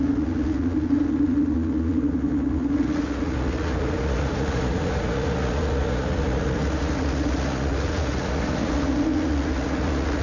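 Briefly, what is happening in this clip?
Amphibious gyroplane in flight, heard from a camera mounted on the aircraft: its engine and propeller run in a loud, steady drone.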